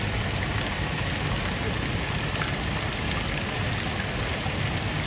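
Water from a small fountain jet splashing steadily into a pond, a continuous even patter.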